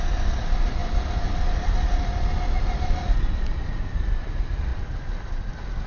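Motorcycle running along at road speed, with wind buffeting the microphone in a heavy, uneven low rumble.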